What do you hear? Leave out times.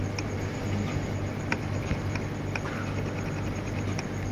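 Scattered faint clicks and a few short, soft brushing sounds from a finger working a smartphone touchscreen, over a steady low hum.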